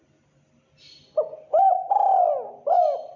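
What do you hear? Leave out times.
Spotted dove (tekukur) cooing.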